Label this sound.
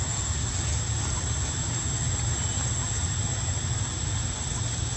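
insects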